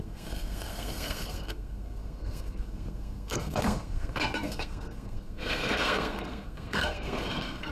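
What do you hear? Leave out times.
Kitchenware handled on a stainless steel worktop. A soft scrape comes as the cake slides off the plastic cake lifter onto a ceramic plate.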